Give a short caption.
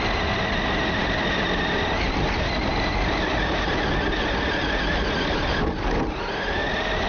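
RC truck driving, heard from a camera mounted on the truck: its motor and drivetrain whine, rising and falling in pitch as it speeds up and slows, over the rattle and rumble of the wheels and chassis on the ground, with a few knocks.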